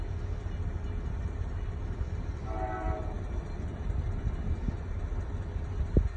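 A distant train horn sounds once, briefly, about two and a half seconds in, over a steady low rumble.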